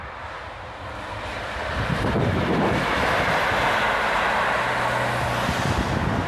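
Class 43 HST power cars with MTU diesel engines passing at speed. The rumble of wheels and engines builds to its loudest about two and a half seconds in, then settles into a steady low engine hum as the train draws away.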